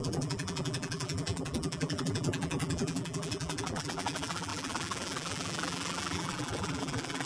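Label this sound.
boat engine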